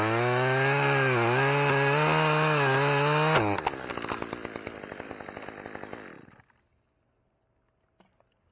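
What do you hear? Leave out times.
Top-handle chainsaw running at low revs.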